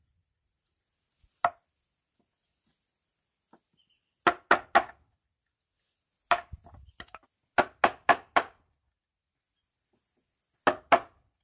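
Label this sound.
wood strikes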